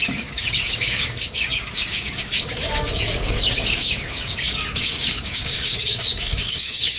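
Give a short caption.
A flock of budgerigars chattering without pause: a dense, steady mass of overlapping chirps and warbles.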